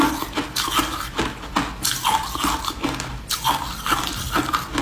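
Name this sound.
ice chewing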